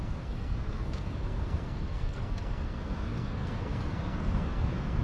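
Outdoor wind noise: gusts rumbling on the microphone over a steady hiss, with a couple of faint ticks.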